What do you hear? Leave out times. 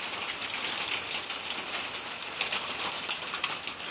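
Hail and heavy rain drumming on a corrugated patio roof: a dense, steady patter of countless small hard hits that sounds like marbles or rocks coming down.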